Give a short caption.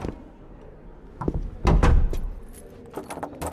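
A door's latch and handle clicking and rattling.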